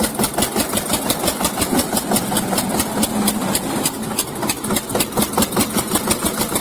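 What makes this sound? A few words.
tractor engine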